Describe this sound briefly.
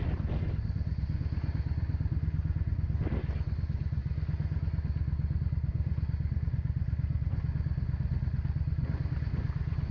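Yamaha XVS 650 Drag Star Classic's V-twin engine running steadily under way, with a few short knocks and clatter scattered through.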